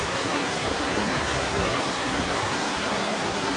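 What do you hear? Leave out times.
Steady rushing of flowing river water, an even hiss with no breaks.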